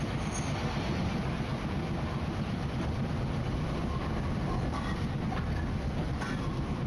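Sapporo city tram running along the line, heard from inside the car: a steady loud rumble of wheels on rails and running gear, with a few faint clicks near the end.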